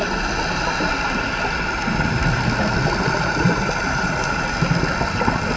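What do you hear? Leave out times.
Steady, muffled underwater noise picked up during a scuba dive, with a few short low thumps.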